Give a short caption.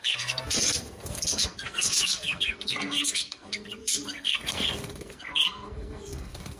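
Budgerigars chirping and squawking, with sharp wing flaps as two of them scuffle.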